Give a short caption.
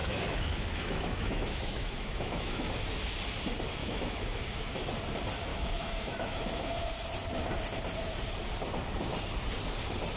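A freight train's wagons rolling past slowly, steel wheels squealing high on the rails.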